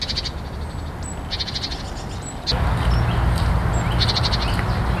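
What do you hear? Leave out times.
Outdoor ambience with birds calling: short, quick rattling calls several times and brief high chirps.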